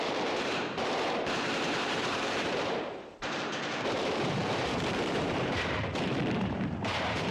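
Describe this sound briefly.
Automatic machine-gun fire in long, sustained bursts.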